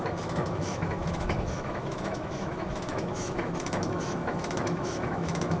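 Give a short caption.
Sheldon metal shaper making a finishing cut with a round-nosed tool: the machine runs steadily, with a sharp mechanical click repeating at each stroke of the ram.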